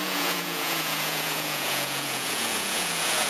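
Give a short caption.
Nissan RB25DET Neo turbocharged straight-six and the chassis dyno rollers winding down after a full-power run.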